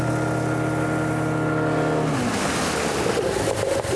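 Outboard motor of a small metal boat running at speed, with water rushing past the hull. About two seconds in, the engine's steady note drops in pitch and the rush of water and wind takes over.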